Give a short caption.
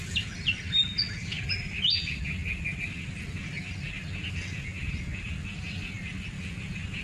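Wild birds chirping and calling.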